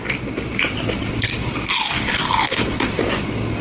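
Biting and chewing a crisp breaded chicken nugget: a run of crunches, thickest and loudest about two seconds in.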